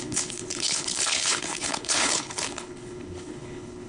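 Foil wrapper of a Topps Finest Flashback baseball card pack crinkling as it is torn open and the cards are pulled out. The crinkling stops about three seconds in.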